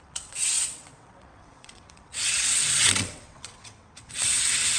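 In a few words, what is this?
cordless ratchet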